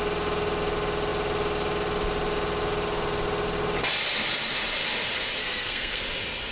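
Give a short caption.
Nankai 6000 series train's C-1000 air compressor running steadily.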